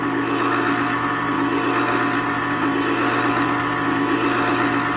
Mechanical - CanOpenerRunning
Mechanical electric can-opener running; rhythmic clicks open; metal on metal; machine whirring; start and stop. Recorded in a household kitchen.